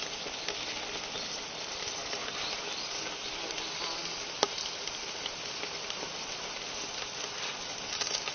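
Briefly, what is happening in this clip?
Beef ribs sizzling on a grill over charcoal briquettes in a cast-iron camp oven while barbecue sauce is brushed on. A steady hiss flares up into louder crackling a few times.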